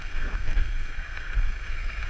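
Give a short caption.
Muddy floodwater sloshing and splashing around the legs of someone wading through a flooded street, with scattered sharp splash clicks. A steady low rumble of wind on the microphone runs underneath.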